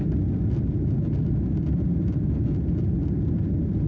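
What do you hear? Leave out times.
Steady jet engine and airflow noise inside the cabin of an airliner climbing out after takeoff: a loud, even, low rumble.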